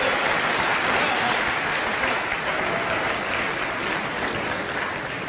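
A large audience applauding, the clapping fading gradually toward the end.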